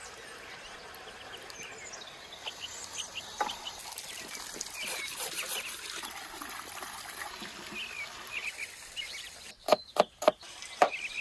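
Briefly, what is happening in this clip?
Cleaver chopping vegetables on a wooden cutting board.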